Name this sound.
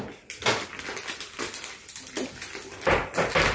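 plastic wrapper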